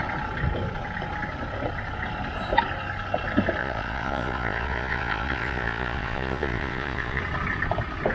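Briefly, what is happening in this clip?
Engine of a four-wheel-drive vehicle running as it drives off-road, a steady rumble with scattered knocks and clicks from the rough track.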